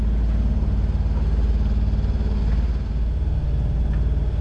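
A sailboat's engine running steadily under way while motor-sailing, a loud low drone with a fast, even pulse.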